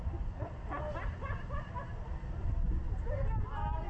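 Indistinct voices talking and calling out, over a constant low rumble.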